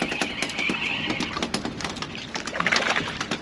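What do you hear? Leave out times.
Spinning fishing reel being cranked fast, with quick clicking and whirring as hooked mackerel are wound up on feathers.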